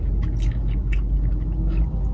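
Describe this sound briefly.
A person chewing dried mango slices with the mouth closed, with small wet clicks and a couple of soft breaths through the nose, over a steady low hum inside a car cabin.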